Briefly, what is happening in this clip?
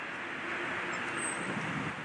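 City street traffic noise: a steady wash of car engines and tyres on the road.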